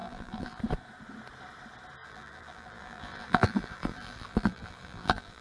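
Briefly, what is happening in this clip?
Motorboat running over choppy water: the hull slaps the waves in a string of sharp knocks.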